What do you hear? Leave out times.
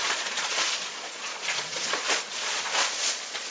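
Packaging being opened and handled.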